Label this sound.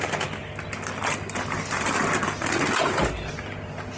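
plastic bag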